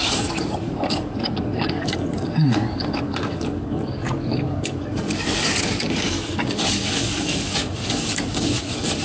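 Chewing and mouth sounds of a person eating saucy pasta, with small clicks and scrapes of a plastic fork in a plastic takeout tray. A short falling 'mmm' about two and a half seconds in.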